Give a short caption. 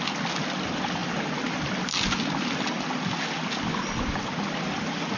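Small mountain creek running steadily over its bed, an even rushing of water.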